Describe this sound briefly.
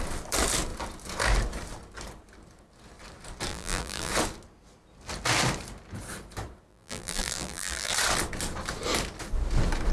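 A Bowman's Best trading-card hobby box and its wrapped card pack being torn open and handled: crinkling and tearing of wrapper and cardboard in several spells with short pauses between.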